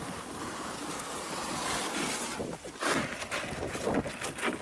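Polyethylene canoe hull scraping and grinding over shore gravel as the canoe is pushed off into the water, growing louder and more uneven from about three seconds in.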